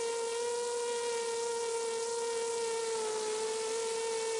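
ZMR250 racing quadcopter's brushless motors and propellers whining steadily in flight, recorded by the camera mounted on the quad, over a steady hiss of wind. The pitch dips slightly about three seconds in.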